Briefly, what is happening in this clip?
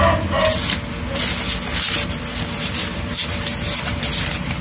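Photocards and postcards being shuffled and laid into a cardboard box: light paper rustles and a few sharp taps over a steady low hum.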